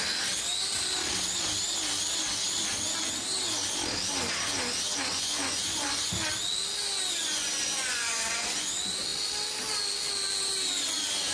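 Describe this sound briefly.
A hand-held power tool, an angle grinder with a hoof-trimming disc, grinding horn from a cow's hoof. Its high whine dips and recovers in pitch again and again as the disc bites.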